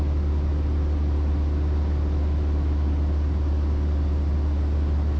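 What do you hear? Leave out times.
Cessna 170B's 180 hp Lycoming O-360 engine and propeller running steadily in cruise flight, heard from inside the cabin as a constant low drone.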